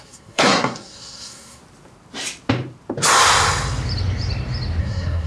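A sharp thud about half a second in, then two softer knocks. After that a rising whoosh settles into a steady low hum with faint high chirps repeating every fraction of a second.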